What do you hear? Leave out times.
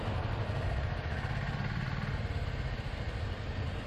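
Steady road and traffic noise with heavy low rumble, heard from a moving bicycle.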